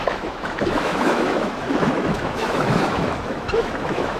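Whitewater splashing and gurgling around a kayak, with paddle strokes in the current. The microphone sits close to the water on the kayak's bow.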